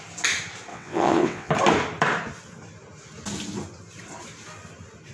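A series of short scrapes and knocks as the plastic pole of a stand fan is handled at a kitchen sink. The sounds are bunched in the first half, with a last weaker one about three and a half seconds in.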